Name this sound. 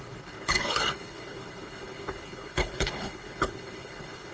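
spoon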